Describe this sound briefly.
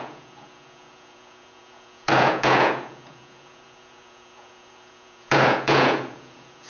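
Mallet striking a bench chisel to chop the waste between dovetail tails in a curly maple board: three pairs of sharp blows.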